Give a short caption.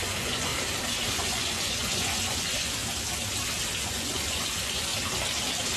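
Kitchen tap running steadily into a stainless steel sink, the stream splashing over a steam iron's wired electrical part as it is rinsed.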